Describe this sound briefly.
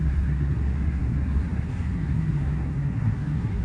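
Dust-storm wind buffeting the microphone with a steady low rumble, over road traffic running on the street alongside.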